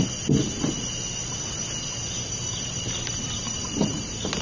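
A few soft knocks and thumps on a small boat as someone shifts and handles fishing gear, the loudest about half a second in and a couple more near the end, over a steady high-pitched drone of insects.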